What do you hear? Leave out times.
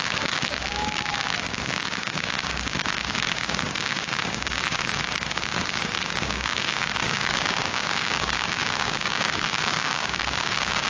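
A row of firework ground fountains (gerbs) spraying sparks.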